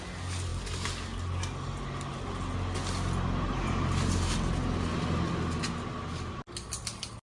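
A steady low mechanical hum that breaks off suddenly about six seconds in, followed by a few short, choppy snatches of sound.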